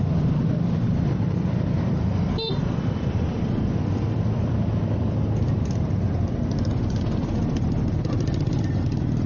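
Motorcycle engine running at low speed, with wind and road noise on the microphone; its note drops about four and a half seconds in. A short horn beep sounds about two and a half seconds in.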